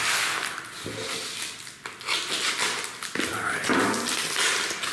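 Packing material rustling and crinkling as bottles of hot sauce are taken out of a shipping box.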